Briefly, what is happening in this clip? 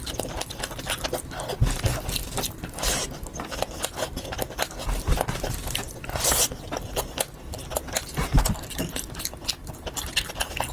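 Close-miked eating sounds sped up to double speed: a man chewing mouthfuls of mutton curry and rice with wet smacking, and his fingers scraping rice across a metal tray.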